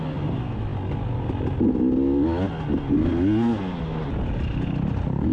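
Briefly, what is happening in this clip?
Dirt bike engine revving up and dropping back over and over while riding a tight trail, with the pitch climbing and falling through the gears.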